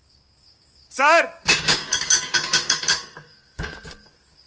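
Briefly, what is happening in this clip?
Crickets chirping at night: a faint, steady, high, finely pulsed trill runs throughout.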